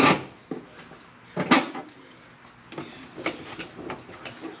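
Knocks and clunks from fitting a battery relocation box and its mounting hardware in a car's trunk. Two louder knocks come at the start and just under two seconds in, followed by a run of lighter taps.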